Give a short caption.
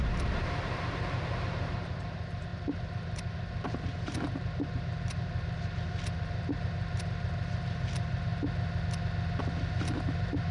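A farm machine's engine drones steadily.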